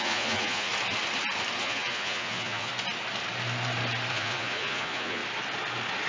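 Marx Trains O-27 tinplate toy train running on three-rail track: a steady rushing rattle of wheels on the tinplate rails, with a low motor hum that grows louder in the middle.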